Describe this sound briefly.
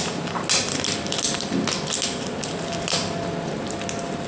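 Cooked prawn shells being cracked and peeled apart by hand: scattered sharp little cracks and clicks, mixed with chewing.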